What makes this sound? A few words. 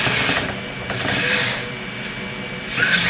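robot motor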